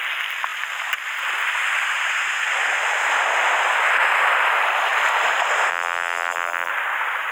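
Small waves breaking and washing up a pebble beach: a steady hiss of surf that swells and eases midway, with a couple of sharp pebble clicks about half a second in.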